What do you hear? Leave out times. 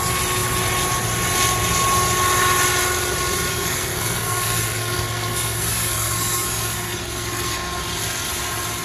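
A train rolling past: a steady, loud rumble of locomotive and rail cars.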